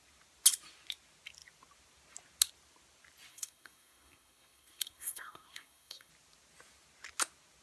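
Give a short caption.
Close-miked wet mouth sounds of sucking a hard lollipop.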